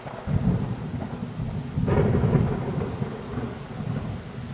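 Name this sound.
thunderstorm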